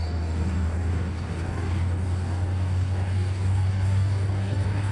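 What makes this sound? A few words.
diesel locomotive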